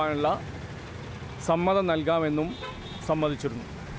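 A man speaking in short phrases over a steady background of passing road traffic.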